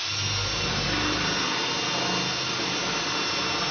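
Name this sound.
cordless drill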